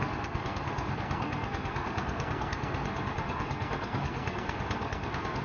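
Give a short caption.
Diesel engine of a concrete mixer running steadily with a fast, even knocking beat.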